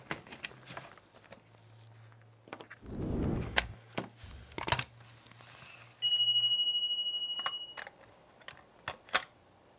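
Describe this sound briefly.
Clicks, snaps and small knocks of the rusty metal and plastic parts of a 1:18-scale Lamborghini Reventón model car being handled and taken apart.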